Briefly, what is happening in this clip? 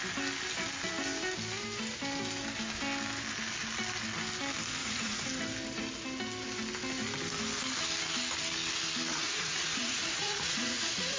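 Fried chicken pieces and sliced peppers and onion sizzling in sauce in a frying pan, stirred with a metal ladle and tossed in the pan.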